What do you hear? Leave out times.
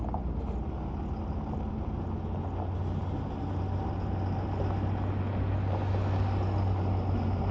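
Ashok Leyland truck's diesel engine running steadily as the truck turns in a yard.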